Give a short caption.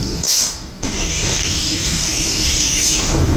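Door of a DD-AR double-deck train carriage opening after its open button is pressed.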